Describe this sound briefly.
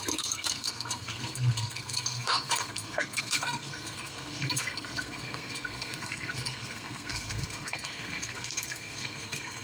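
Steady light rain falling.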